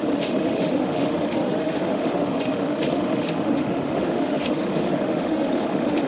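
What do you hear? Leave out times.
Hand pepper grinder cracking peppercorns.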